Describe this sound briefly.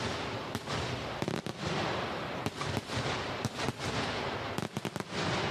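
Daytime fireworks.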